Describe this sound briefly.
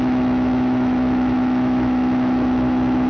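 Boeing 757-200's jet engines running at climb power, heard from inside the passenger cabin: a loud, steady drone with a strong low hum and a few higher steady tones above it.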